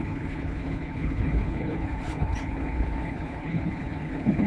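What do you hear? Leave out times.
Onboard running sound of a JR Kyushu 103 series (1500 subseries) electric train, heard inside the motor car MoHa 102-1510: a steady rumble of wheels on rail with a steady motor hum, broken by a few sharp clicks.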